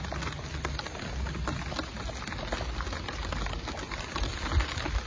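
Light rain just beginning: faint, scattered raindrops ticking at an irregular pace, a few stronger drops near the end.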